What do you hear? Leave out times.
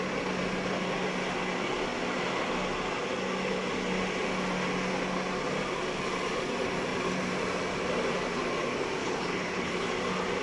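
Jet ski engine running steadily under load, pumping water up the hose to a flyboard, as a constant drone over a rush of water spray.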